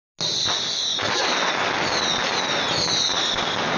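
A string of firecrackers going off: a sudden start about half a second in, then a dense, rapid crackle of bangs. A high whistling tone glides downward several times over the crackle.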